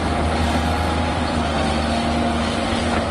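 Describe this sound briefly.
Cat 330D crawler excavator's C9 diesel engine working under load with a steady whine as it digs a bucket of soil and swings it over a tipper truck.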